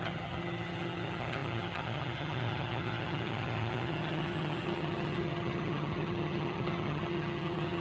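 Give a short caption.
John Deere 595D wheeled excavator's diesel engine running steadily while it digs a trench.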